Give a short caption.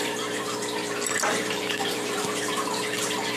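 Amber bead necklaces splashing and dripping as they are dipped into a bowl of salt water.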